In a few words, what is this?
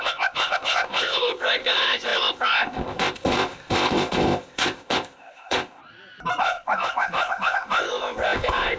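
goose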